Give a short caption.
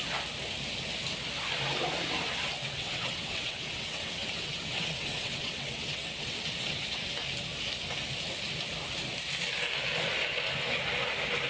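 Kitchen tap running steadily into a basin as bunches of water spinach are rinsed under it.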